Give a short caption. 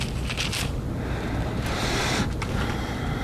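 Bible pages being leafed through at a lectern.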